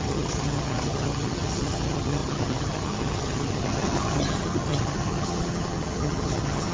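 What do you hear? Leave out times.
Steady engine and road noise of a PAZ-32054 bus in motion, as heard from inside.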